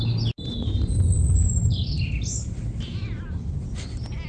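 Old domestic cat meowing: a couple of short, wavering calls in the second half, with small birds chirping.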